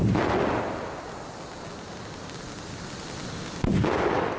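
Two firecracker bangs about three and a half seconds apart, each trailing off over about a second, over the steady hiss of a burning Bengal fire throwing sparks.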